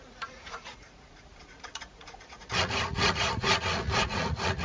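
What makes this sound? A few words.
woodworking tools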